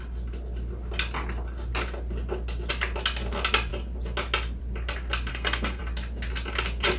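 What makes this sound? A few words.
radio case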